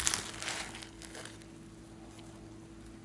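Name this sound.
slime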